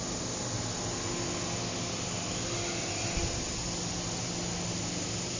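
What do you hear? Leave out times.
Steady running of industrial machinery.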